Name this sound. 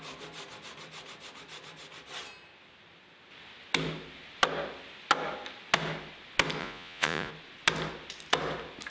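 hatchet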